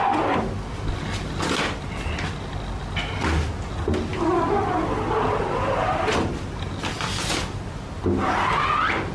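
Plastic squeegee scraping across a silkscreen's mesh, spreading a thin coat of photo emulsion, in several strokes with short squeaky glides, plus a few light knocks from the wooden frame.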